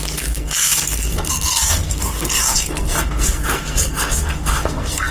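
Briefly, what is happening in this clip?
Crisp bites and chewing of battered, deep-fried perilla-leaf tempura.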